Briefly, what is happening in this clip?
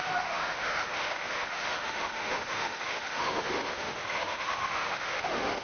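Small audience applauding steadily, with scattered voices in the crowd.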